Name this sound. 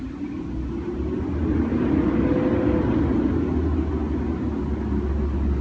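vehicle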